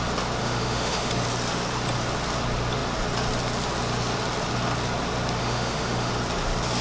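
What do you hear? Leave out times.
Food grilling on a wire grate over charcoal, under a steady low hum and rushing noise.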